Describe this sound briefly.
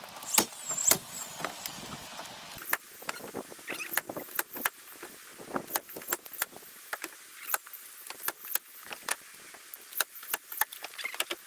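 DeWalt cordless battery nail gun firing nails through feather edge boards into the fence rails.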